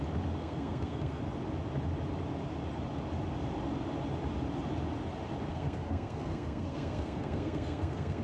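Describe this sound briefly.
R160B subway train running at speed through a tunnel, heard from inside the car: a steady, loud rumble of wheels on rail.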